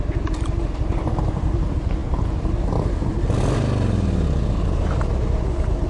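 2001 Harley-Davidson Heritage Softail's Twin Cam V-twin running at idle, with a short rev about halfway through that falls back down to idle.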